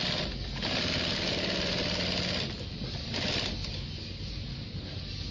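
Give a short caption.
TOPEAGLE TR-168/2 shoe sole sewing machine stitching a sole onto a skate boot in stop-start runs of rapid needle strokes. Two short bursts.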